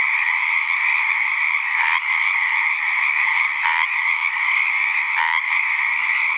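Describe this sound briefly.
Chorus of Pacific tree frogs: many males giving their mating calls at once, overlapping into a loud, continuous pulsing din.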